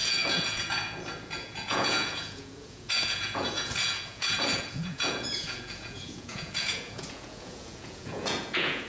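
Pool balls clacking against one another: about ten sharp clicks, each with a short ringing tail, coming at irregular intervals.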